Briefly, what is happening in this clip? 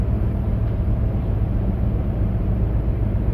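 Steady low hum of a container ship's machinery under way, heard inside the enclosed bridge.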